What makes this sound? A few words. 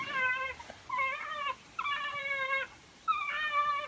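african wild dog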